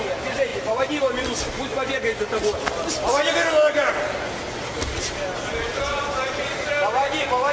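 Voices shouting in a boxing arena during a round, with a few sharp smacks of gloves landing.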